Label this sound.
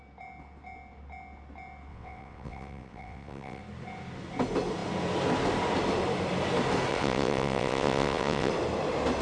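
level crossing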